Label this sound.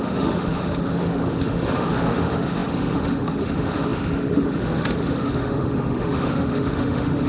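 trolling motor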